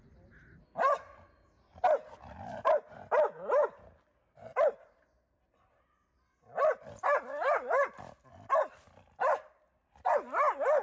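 Norwegian Elkhound barking in volleys of short, sharp, high barks, several a second, with pauses between the volleys, starting about half a second in: a dog barking at a squirrel on a tree trunk.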